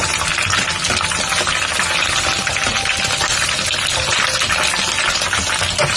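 Shrimp spring rolls frying in hot oil in a pan: a steady, dense sizzle full of fine crackles, with one sharper click about six seconds in.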